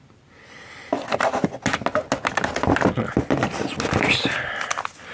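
Handling noise as cardboard-wrapped firework cakes are shifted and lifted out of a cardboard assortment box: after about a second of quiet, a quick run of knocks, clicks and rustles that settles into a soft rustle near the end.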